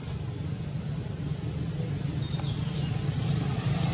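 Steady low rumble of a motor vehicle engine running, growing louder toward the end, with a few faint high bird chirps in the first half.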